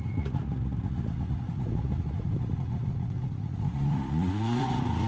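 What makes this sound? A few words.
snowmobile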